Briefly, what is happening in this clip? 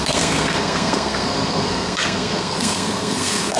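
Metal spoon clinking and scraping against a stainless steel bowl and wok, in sharp irregular clinks, as sliced bananas are pushed into boiling palm sugar syrup and stirred. A steady low hiss from the boiling syrup runs beneath.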